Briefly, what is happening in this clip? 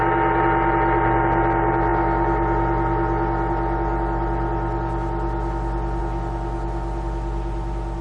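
A tam-tam's resonance ringing on after a loud passage.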